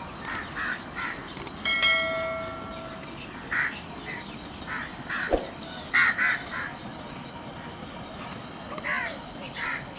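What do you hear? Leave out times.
Outdoor scrubland ambience.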